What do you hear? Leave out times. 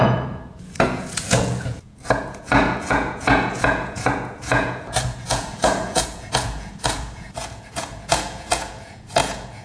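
Chef's knife chopping on a wooden cutting board: a knock as the board is set down.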